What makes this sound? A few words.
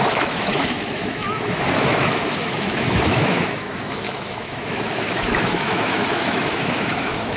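waves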